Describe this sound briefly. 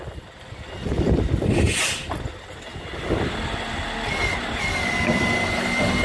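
Hook-lift truck's diesel engine running while its hook lift drags a steel roll-off container off a flatbed trailer, with several metal clanks.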